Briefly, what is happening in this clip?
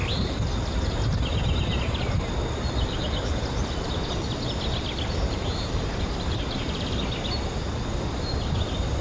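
Outdoor ambience of birds chirping and trilling in short, scattered calls over a thin steady insect hum, with a low rumble of wind that swells a couple of times.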